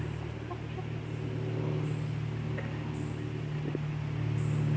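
A steady low hum throughout, with a few faint, short clucks and pecking sounds from a flock of lavender Ameraucana chickens foraging in leaf litter.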